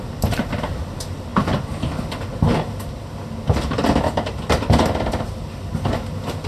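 Slow footsteps on a hard laminate floor, with scattered small taps and clicks spaced about a second apart.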